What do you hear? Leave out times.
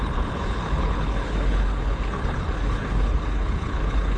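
Car driving slowly through city streets: a steady low rumble of engine and tyres on the road.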